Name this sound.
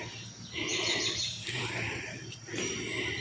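breathing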